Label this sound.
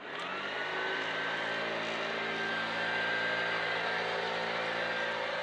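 vacuum cleaner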